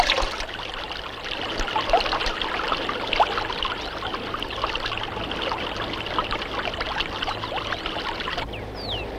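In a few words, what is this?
child crying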